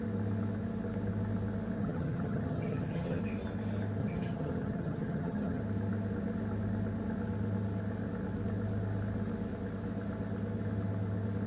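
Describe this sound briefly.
A small tanker's diesel engine running steadily underway.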